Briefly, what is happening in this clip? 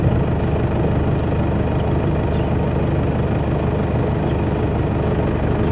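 A car's engine idling steadily, heard from inside the car through an open window.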